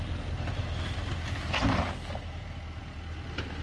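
Range Rover Sport's engine running low as the SUV crawls over loose rocks, with one brief crunch of tyres or underbody on rock just under two seconds in.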